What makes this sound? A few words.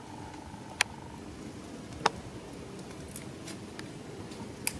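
clicks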